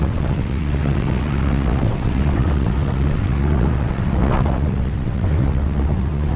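Motorboat engine running steadily with a low hum, under wind buffeting the microphone and the rush of the churning wake. There is a brief louder rush about four seconds in.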